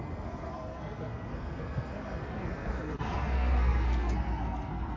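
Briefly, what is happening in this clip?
Road traffic ambience: vehicles passing several times, each swelling and fading.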